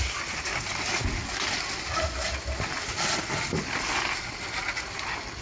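Rustling and crackling of squash plant leaves and stems as squash blossoms are picked by hand, with a few sharp clicks scattered through.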